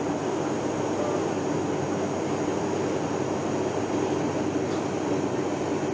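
Steady cabin noise of an airliner in flight: engine and rushing-air noise at a constant level, with a low hum underneath.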